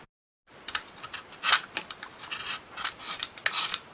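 Utility knife blade shaving bark off a maple branch in a quick series of short, irregular scraping strokes. A brief silent gap comes near the start.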